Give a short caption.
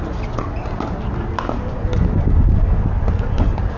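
Pickleball rally: several sharp pops of paddles striking the plastic ball, spaced irregularly, over steady outdoor background noise.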